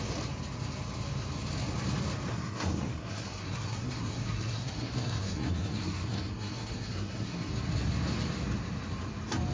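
2002 Ford F150's V8 idling, heard from under the truck, with two sharp clunks: one about two and a half seconds in and one near the end. They are the knock of a worn rear driveshaft U-joint taking up slack as the transmission is shifted.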